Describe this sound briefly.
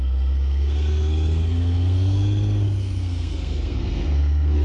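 Cat C15 (6NZ) diesel in a Western Star 4900 truck pulling hard through the gears.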